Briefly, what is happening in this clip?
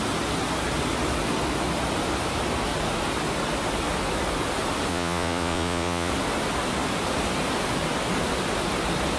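Underground cave waterfall rushing steadily.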